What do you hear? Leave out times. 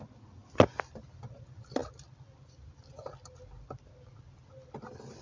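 Scattered clicks and knocks of plastic wiring connectors and wire bundles being handled under a car dashboard.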